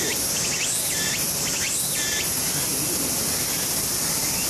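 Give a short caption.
Steady high-pitched drone of insects.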